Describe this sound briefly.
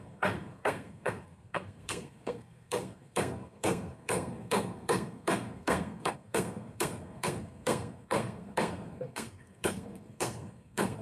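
Hammer nailing bamboo and wooden poles onto a pole-frame shelter.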